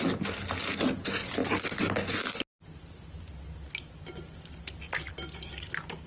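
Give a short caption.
Hands squishing, pressing and stretching slime, making a run of sticky clicks and pops.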